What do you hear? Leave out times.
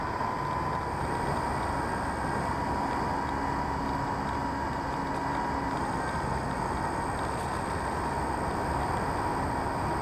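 Onboard sound of an RC P-51D Mustang model in flight: the steady high whine of its electric motor and propeller over constant wind rush. The whine shifts slightly in pitch a few times as the throttle changes.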